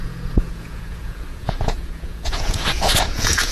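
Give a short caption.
Footsteps scuffing on brick paving.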